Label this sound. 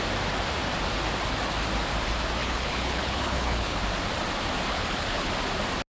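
fountain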